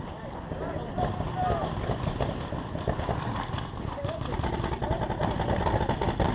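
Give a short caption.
Paintball markers firing: many sharp, irregular pops from several guns at once, mixed with players shouting.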